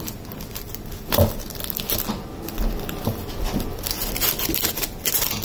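A small black cloth drawstring dice pouch being worked open by hand: faint rustling and crinkling with a few light clicks, busier near the end as the dice come out.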